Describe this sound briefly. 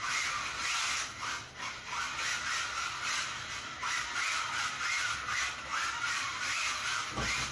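Kyosho Mini-Z AWD RC car drifting on tile floor: its small tyres scrub across the tiles in repeated rasping surges as it slides and accelerates.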